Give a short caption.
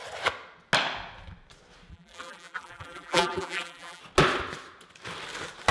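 A cardboard box being ripped open and a white cabinet door slid out of it: cardboard tearing and scraping.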